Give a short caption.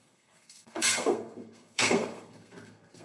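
Wooden kitchen cabinet drawers and doors being opened and closed: a string of knocks and short sliding rumbles.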